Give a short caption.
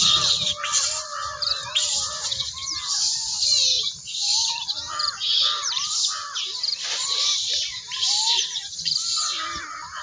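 A chorus of many birds chirping and calling over one another, dense quick high chirps mixed with short rising-and-falling call notes.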